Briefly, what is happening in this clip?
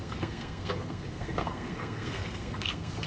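Chewing a mouthful of cheeseburger, with soft mouth clicks and smacks at irregular intervals.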